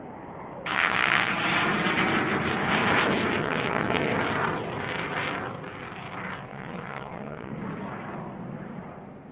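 Jet roar of a US Marine Corps F/A-18 Hornet's twin General Electric F404 turbofans as it climbs out after takeoff. The roar jumps up sharply about a second in, stays loud and rough for a few seconds, then fades gradually from about five seconds as the jet flies away.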